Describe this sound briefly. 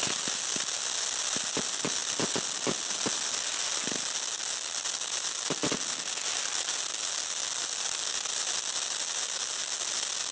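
Fireworks going off.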